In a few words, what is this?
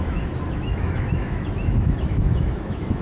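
diesel locomotive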